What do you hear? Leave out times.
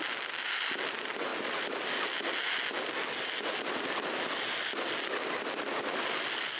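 Fireworks display: aerial shells launching and bursting in rapid, unbroken succession, a dense run of bangs and pops with no pauses.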